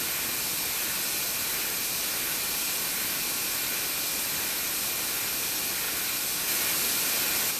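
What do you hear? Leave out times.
Nakanishi HTS-1500 air turbine spindle running at 150,000 rpm while micro-milling hardened steel with a tiny carbide ball end mill.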